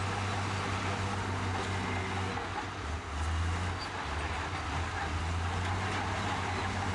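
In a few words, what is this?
bulldozer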